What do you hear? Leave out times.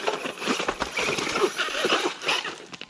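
Brushless RC car's drivetrain whirring and rattling in stop-start bursts as its wheels spin and scrabble on loose rock and gravel, with short pauses between bursts where the throttle comes off. Its differentials are wide open, so the wheels spin freely as it struggles up the slope.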